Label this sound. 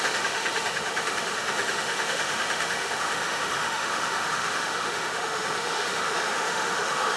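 vehicle engine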